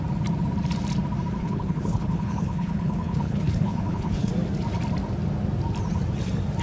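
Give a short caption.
Outdoor ambience: a steady low rumble with scattered sharp clicks.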